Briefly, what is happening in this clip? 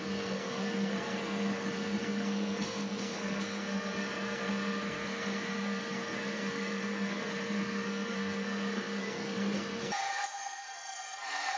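Spindle of a home-built CNC milling machine turning at 12,000 rpm while a 6 mm four-flute end mill takes a light finishing pass through C45 steel: a steady whine with the hiss of cutting.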